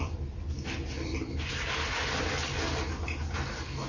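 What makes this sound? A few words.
paper napkin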